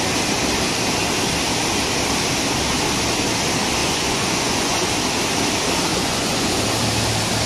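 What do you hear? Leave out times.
Waterfall crashing into a shallow rock pool: a steady, unbroken rush of falling water.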